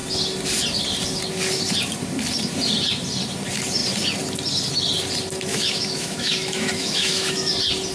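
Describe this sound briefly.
Soft scraping of a knife spreading peanut butter over flour tortillas on a cutting board, with small birds chirping in the background and a faint steady hum.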